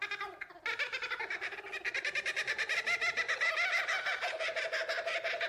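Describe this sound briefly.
Laughing kookaburras calling together in their laughing chorus.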